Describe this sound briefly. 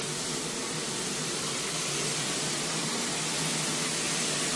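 Rotary carpet-cleaning floor machine (175 rpm type) running steadily, its motor humming as the spinning pad scrubs the carpet.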